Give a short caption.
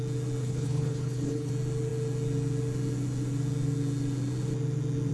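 Steady low electrical hum with two fainter, higher held tones above it, a sci-fi drone standing for the sparking time machine. There is no crackle of sparks in it.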